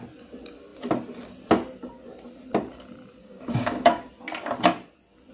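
A handful of sharp clicks and light knocks, spaced irregularly, from a plastic ribbon-cable connector and small circuit board being handled and pushed together.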